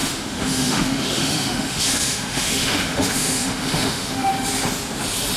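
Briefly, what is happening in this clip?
Stephenson-built 0-6-0 steam locomotive working as it shunts a rake of coaches.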